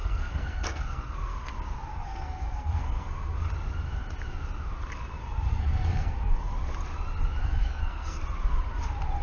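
A siren wailing, its pitch sliding slowly up and down about every three and a half seconds, over a steady low rumble.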